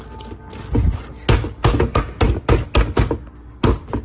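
A quick, irregular run of sharp hard-plastic clicks and knocks, about ten of them, as a plastic-wrap-covered Blendtec blender jar is handled and seated onto its base.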